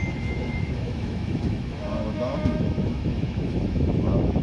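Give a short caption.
Express passenger train running, heard from its open doorway: a loud, steady rumble of wheels on the track.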